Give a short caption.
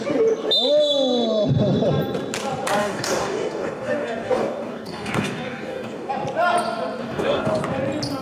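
Basketball bouncing and dribbling on a hardwood gym floor during play, amid players' voices, all echoing in a large hall.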